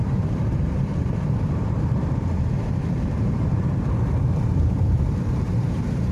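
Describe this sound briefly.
Car driving on worn, patched asphalt, heard from inside the cabin: a steady low rumble of tyres and running gear.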